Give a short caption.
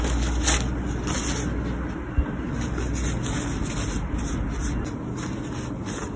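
Close rustling and rubbing as hands handle a sleeping newborn Pomeranian puppy against fabric and wipe its face with a tissue, with many short, sharp scratchy swishes.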